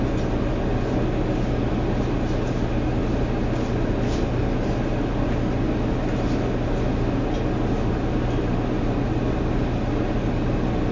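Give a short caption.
Steady, loud drone of a running machine with a strong low hum, unchanging throughout.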